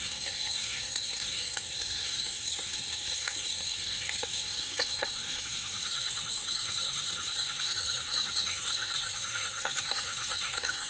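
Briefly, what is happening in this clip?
Nighttime tropical forest chorus of insects and frogs.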